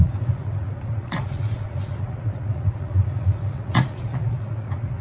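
Light handling of a plastic ruler and paper on a table: a few soft knocks and a short scratchy rub of drawing on the paper, over a steady low hum.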